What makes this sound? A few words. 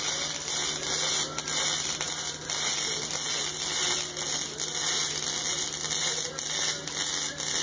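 welding arc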